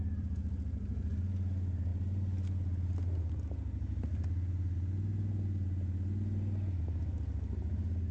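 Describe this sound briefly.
Can-Am Outlander ATV engine running at low revs.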